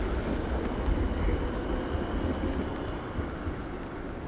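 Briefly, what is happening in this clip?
City traffic on a wet street in the rain.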